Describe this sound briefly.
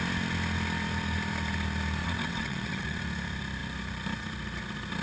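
Racing kart's single-cylinder engine heard onboard while racing on a dirt track.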